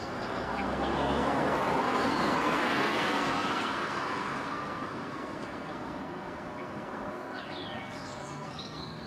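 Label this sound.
traffic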